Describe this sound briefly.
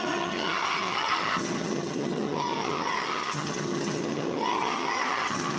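Futsal being played on a wooden sports-hall floor.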